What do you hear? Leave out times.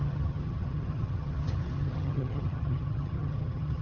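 Motorcycle engine running at low speed while crawling in dense city traffic: a steady low rumble, with the traffic around it.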